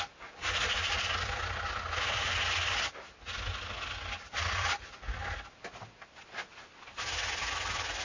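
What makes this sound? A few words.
hand sanding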